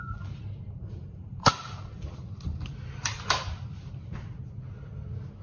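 Nerf blaster shots: three sharp pops, the loudest about two seconds in, then two in quick succession a little over three seconds in.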